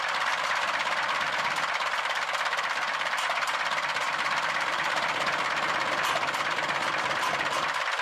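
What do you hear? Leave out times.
A McCormick Farmall M tractor's four-cylinder engine idling steadily, with a rapid, even clatter.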